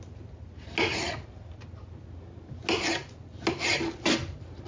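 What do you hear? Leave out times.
Kitchen knife slicing and chopping a tomato on a cutting board: runs of quick cuts broken by short pauses.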